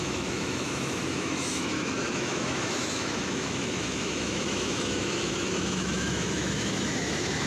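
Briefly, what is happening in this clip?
Class 43 HST diesel train departing.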